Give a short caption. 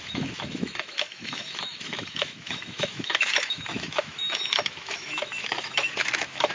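Shod draft horses walking on a paved towpath, their hooves clip-clopping in an uneven run of knocks while they tow a barge, with short metallic jingles mixed in.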